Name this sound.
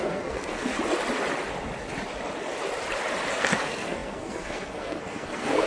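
waves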